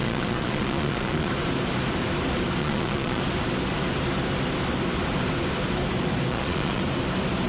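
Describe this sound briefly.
Steady, loud rush of air around the cockpit of a Schweizer SGS 2-32 glider in flight.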